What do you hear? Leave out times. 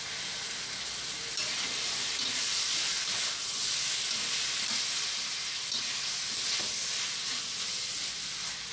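Bamboo shoots and minced pork sizzling in a stainless steel wok.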